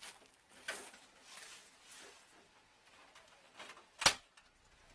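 Things being handled on a workbench: a few soft rustling scrapes, then one sharp knock a little after four seconds in.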